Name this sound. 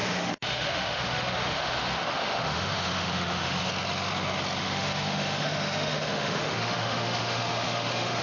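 military vehicle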